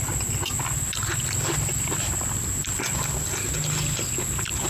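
Close-miked eating: chewing and mouth sounds with a few sharp clicks of a spoon against the dishes, over a steady low hum and a thin steady high whine.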